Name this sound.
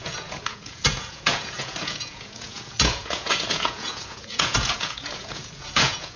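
impacts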